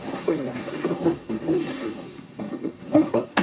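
Wooden spoon stirring cubed potatoes in a stainless-steel pot, scraping and knocking against the pot about two or three times a second.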